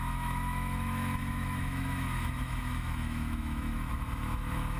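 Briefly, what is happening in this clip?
Yamaha TDM 900's parallel-twin engine running under way, its revs rising and falling through a series of bends, over a heavy low rumble of wind on the microphone.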